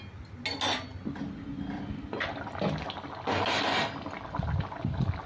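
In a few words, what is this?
pan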